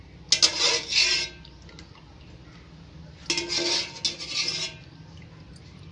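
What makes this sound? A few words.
ladle and pot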